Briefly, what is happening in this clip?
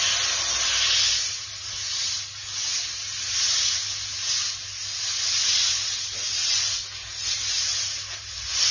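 Airbrush hissing as compressed air sprays paint onto fabric.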